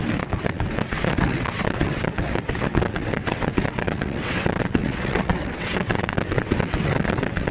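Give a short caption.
Fireworks display: aerial shells bursting in rapid, overlapping booms.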